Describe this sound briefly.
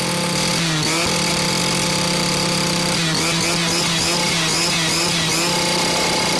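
Stihl FS230 brush cutter's 40 cc two-stroke engine running at high revs, warming up after starting; the throttle is eased off and reopened several times so the pitch dips and returns.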